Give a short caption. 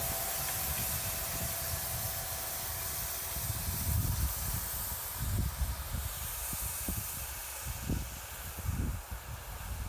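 New Holland tractor pulling a KUHN seed drill across a field: a steady rushing hiss of machinery.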